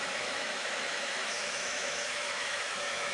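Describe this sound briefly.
Electric air blower running steadily, blowing air over wet resin on a board.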